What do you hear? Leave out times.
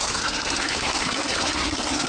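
A small electric motor running with a fast ticking buzz.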